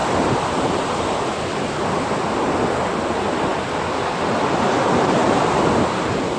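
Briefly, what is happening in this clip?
Surf breaking and washing up a sandy beach.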